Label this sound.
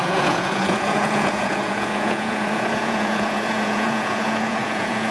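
blender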